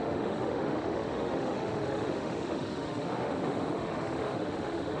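Steady rushing wind and road noise from riding along a road at speed, the wind buffeting the microphone.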